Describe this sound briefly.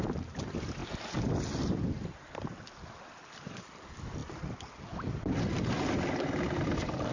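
Wind buffeting the microphone and irregular handling knocks as the inflatable boat gets under way.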